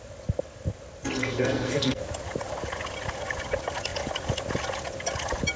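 Water poured onto cornstarch in a bowl, then the starch-and-water slurry stirred, with faint scattered clicks. The sound is louder for about a second, from a second in.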